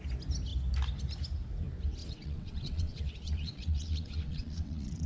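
Small songbirds chirping and twittering, many short high calls in quick succession, over a constant low rumble.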